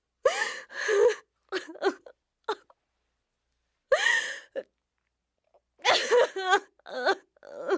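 A woman's voice giving short whimpers and gasping cries of distress in about six bursts, with silent gaps between them.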